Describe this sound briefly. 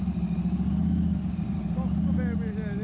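Big supercharged V8 of a classic muscle car, its blower standing up through the hood, running loud and steady as the car pulls slowly away.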